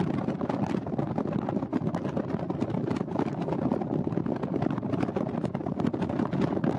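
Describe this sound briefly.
Double-stack container freight train rolling past: a steady rumble of steel wheels on the rails, thick with fine rapid clatter.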